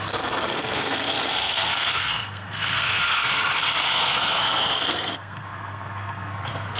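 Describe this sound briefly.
A hand-held turning tool cutting the inside of a wooden bowl spinning on a lathe: a loud, rough scraping of shavings being cut. It breaks off briefly several times, leaving the low hum of the running lathe.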